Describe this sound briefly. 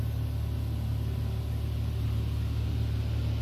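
Steady low hum of a Paris Métro Line 1 train standing stopped at the platform.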